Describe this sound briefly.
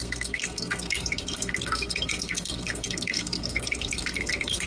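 Steady fast trickle and patter of dripping water over a constant low electrical hum.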